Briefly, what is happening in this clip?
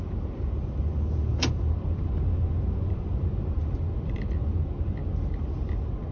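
Steady low rumble of a car driving slowly, heard from inside the cabin.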